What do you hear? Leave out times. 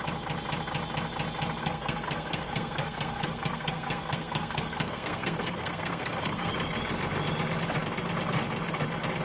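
Caterpillar 977L loader's 10.5-litre diesel running with a rapid, steady knock, despite good oil pressure.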